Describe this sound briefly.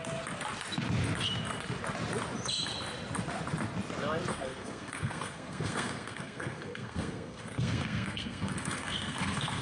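Table tennis rallies: the plastic ball clicking off bats and the table in quick, irregular exchanges, with indistinct voices in the background.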